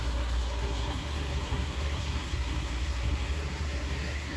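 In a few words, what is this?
steam whistle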